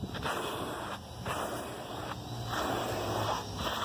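Car-wash vacuum running with a steady rushing suction noise and a low motor hum, the noise dipping briefly every second or so as the nozzle is drawn over a short-haired dog's coat.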